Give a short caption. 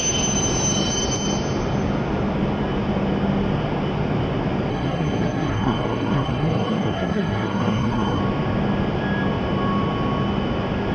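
E7 series Shinkansen train standing at the platform after arrival, its equipment running with a steady hum.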